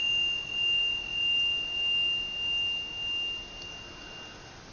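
A single high, pure ringing tone, like a struck chime, that holds steady and dies away about four and a half seconds in, with a fainter higher overtone fading out earlier.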